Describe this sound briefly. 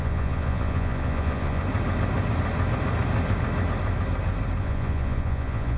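Diesel semi-truck engines running, steady and low-pitched.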